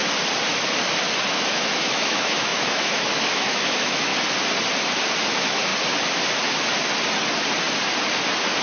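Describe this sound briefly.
Mountain river whitewater rushing over mossy boulders in a steep cascade: a steady, even rush of water with no breaks.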